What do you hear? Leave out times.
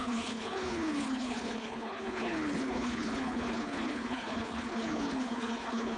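IndyCar race cars' 2.2-litre twin-turbocharged V6 engines at racing speed passing one after another through the turn. Each engine note drops in pitch as the car goes by.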